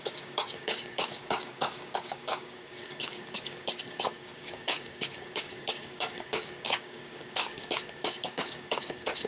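Tarot cards being shuffled by hand: an irregular run of light, sharp card clicks and snaps, several a second, with a short lull about two and a half seconds in.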